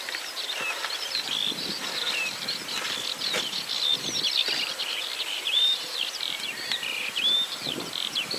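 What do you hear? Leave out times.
Wetland bird chorus: many birds calling and singing at once in short overlapping chirps and trills.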